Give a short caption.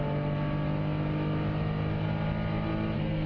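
BMW 328i race car's engine heard from inside the cockpit under hard acceleration. The pitch climbs and drops sharply at two upshifts early on, holds high down the straight.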